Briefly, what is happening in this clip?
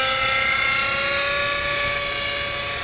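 X-Cell 90 RC helicopter in flight: its .90-size nitro engine and rotors drone steadily, the pitch slowly rising and falling as it manoeuvres and passes.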